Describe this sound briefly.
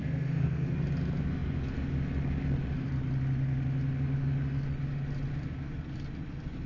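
Mercedes-Benz Citaro city bus engine idling steadily.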